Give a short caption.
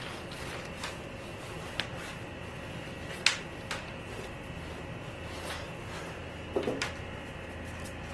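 Hands kneading soft bread dough on a floured countertop: scattered soft knocks and dull slaps as the dough is pressed and turned against the table, over a faint steady hum.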